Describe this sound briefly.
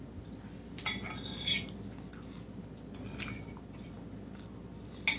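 Metal fork clinking and scraping on a plate while cake is scooped and eaten.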